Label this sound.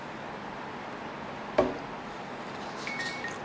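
room noise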